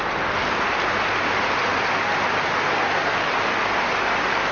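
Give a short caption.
Large theatre audience applauding steadily, a continuous ovation that does not let up.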